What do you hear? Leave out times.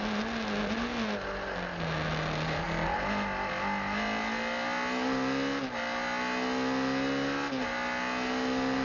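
BMW M3 E30 rally car's four-cylinder S14 engine under hard acceleration, its note climbing and dropping back at each quick upshift.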